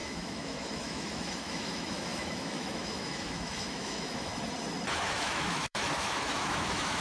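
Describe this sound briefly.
Jet aircraft engines running on an aircraft carrier's flight deck.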